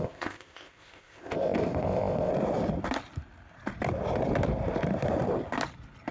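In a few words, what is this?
skateboard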